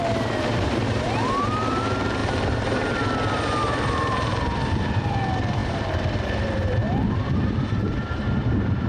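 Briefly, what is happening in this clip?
Firefighting helicopter flying overhead, its rotor and engine a steady low drone.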